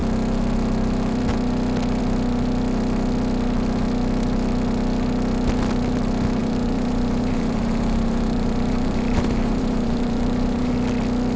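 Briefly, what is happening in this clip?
Four-stroke glow engine of a NexSTAR 46 RC model airplane on a ground run, revved up and down a few times.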